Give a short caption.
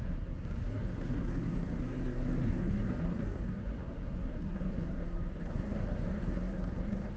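A motor vehicle's engine running close by on a city street, its pitch rising and falling, over steady traffic noise.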